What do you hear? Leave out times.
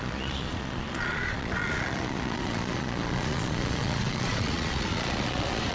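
Busy street ambience with a steady low rumble of traffic.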